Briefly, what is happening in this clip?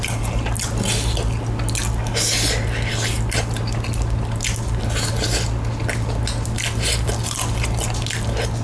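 Close-miked chewing and biting of saucy, spicy glazed chicken drumsticks: irregular wet smacks and crunches.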